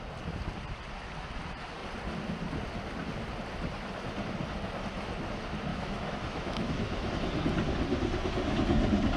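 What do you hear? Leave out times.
Steam locomotive hauling a train of carriages approaching and running past.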